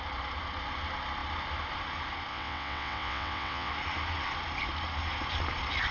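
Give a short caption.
Kart engine running at racing speed, heard from onboard with heavy wind rumble on the camera; its pitch dips and rises again as the kart slows for a corner and accelerates out.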